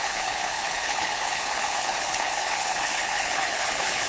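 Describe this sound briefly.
Liquid nitrogen being poured into a glass bowl over a stepper motor and boiling off with a steady hiss.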